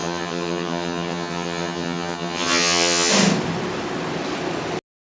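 Pneumatic rivet gun driving an aluminium rivet in one rapid hammering burst of about a second, bucked from the inside against a tungsten bucking bar, over a steady shop hiss. The sound cuts off abruptly near the end.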